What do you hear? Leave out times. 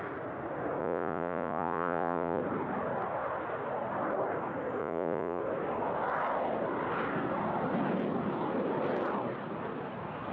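Twin-engine Sukhoi Su-35 fighter jet's turbofan engines at high power during a flying display: a continuous loud jet roar that swells and ebbs as the aircraft maneuvers.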